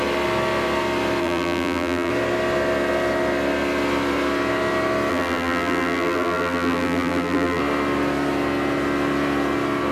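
40-horsepower outboard motor running steadily at cruising speed. Water rushes past the hull under the engine's drone.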